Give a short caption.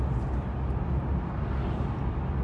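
Steady low rumble of a car driving along a highway, tyre and road noise heard from inside the cabin.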